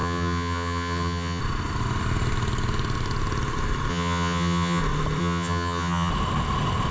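Motorcycle engine running steadily while riding, over a constant rush of road noise. About five and a half seconds in, the engine note changes: a low hum drops out and a higher tone comes in.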